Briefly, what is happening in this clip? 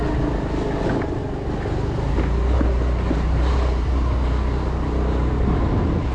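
Motor scooter running along a rough dirt street, its engine a steady hum under wind buffeting the microphone.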